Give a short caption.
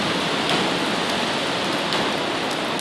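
Hurricane wind and heavy rain: a steady rush of wind-driven rain through trees.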